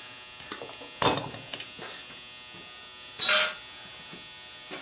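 Metal hand tools set down on a workbench: a few light clicks, then two sharp clanks about a second and three and a half seconds in, the second ringing briefly. A steady electrical buzz sits underneath.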